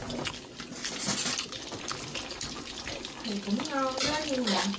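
Kitchen utensils and dishes clinking and scraping, with several sharp clicks scattered through. A voice is heard briefly about three and a half seconds in.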